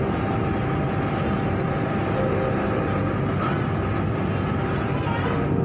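Steady low drone of the passenger ship KM Awu's engines and machinery, heard from on deck as it manoeuvres to berth, with a faint hum on top.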